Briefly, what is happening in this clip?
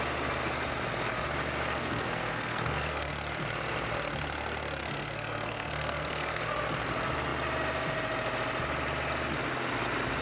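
Terraplane TD38 (Dongfeng) compact tractor's diesel engine running steadily, heard up close from the operator's seat.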